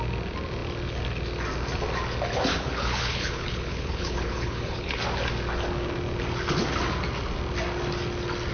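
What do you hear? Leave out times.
Water sloshing and splashing close by, with several sharper splashes.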